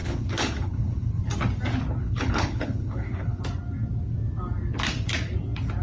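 A paper instruction sheet being unfolded and handled: irregular rustling and crackling, with a sharp crackle just under half a second in and two more about four and a half seconds in.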